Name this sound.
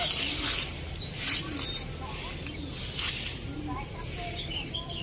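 rooster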